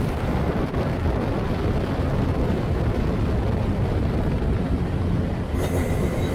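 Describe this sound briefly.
Wind howling and buffeting over the onboard microphone of a Formula Ford single-seater at speed.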